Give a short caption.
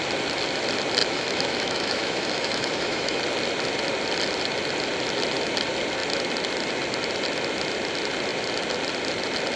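Buell 1125R motorcycle cruising at a steady speed: a steady rush of wind and road noise on the bike-mounted microphone, with the 1125 cc V-twin engine running underneath.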